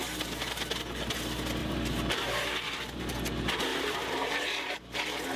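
Tractor-driven Woodland Mills WC68 PTO wood chipper running, with the tractor engine under it, in a steady mechanical drone that swells and eases.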